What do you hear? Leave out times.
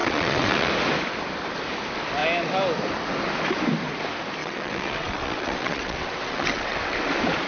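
Small surf breaking around a kayak and water rushing along its hull, with wind buffeting the microphone.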